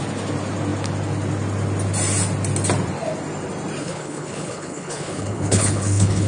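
Steady low electrical hum from aquarium equipment, getting louder a little past halfway. Two short bursts of hissing, rubbing noise come about two seconds and six seconds in, with a few light clicks.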